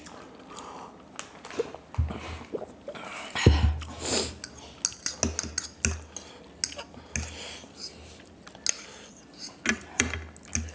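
Metal forks clinking and scraping against ceramic plates and bowls as noodles are served and eaten: an irregular string of clinks and knocks with a few dull thumps.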